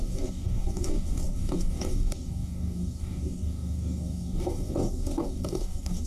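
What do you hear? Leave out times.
Small metal clicks, taps and scrapes of a precision screwdriver and tweezers working on the metal body of a 1960 Pentax S3 camera as screws and parts come out.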